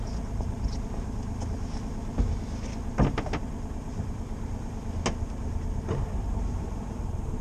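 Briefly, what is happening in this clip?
Sailing yacht's inboard engine running steadily at low revs.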